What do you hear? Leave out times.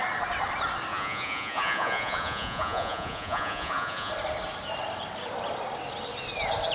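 Several songbirds singing outdoors, with repeated short chirps and trills.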